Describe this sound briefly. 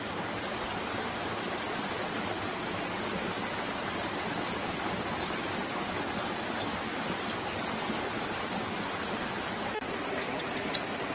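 Steady rush of running water, like a stream or small waterfall.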